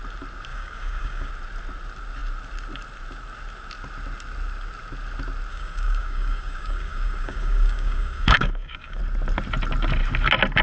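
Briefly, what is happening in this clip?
Underwater sound heard through a camera housing during a spearfishing dive: a steady hum with low rumble and scattered sharp clicks and knocks.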